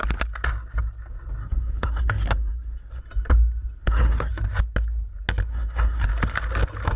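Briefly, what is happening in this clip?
A long pole knocking and scraping against a gum-tree branch and the DJI Phantom lodged in it, heard close up from the drone's camera. Repeated sharp knocks come with rustling leaves over a steady low wind rumble on the microphone.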